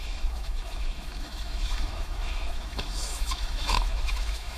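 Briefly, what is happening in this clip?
Water rushing and splashing along the hulls of an A-Class catamaran under sail, with wind buffeting the microphone as a steady low rumble.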